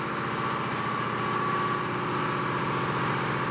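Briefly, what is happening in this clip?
Steady din of the research vessel Sikuliaq's engine-room machinery running, a low hum under a steady high whine and an even hiss.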